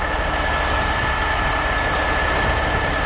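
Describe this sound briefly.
Heavy rotator tow truck's diesel engine running steadily, with a thin steady high whine over the low rumble.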